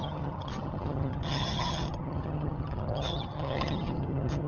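Spinning reel being cranked, its gears turning as line is wound in on a hooked jack.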